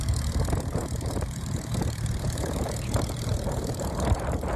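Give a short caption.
Spitfire-family fighter's V12 piston engine ticking over at low power as it taxis past, a steady low rumble with an uneven throb.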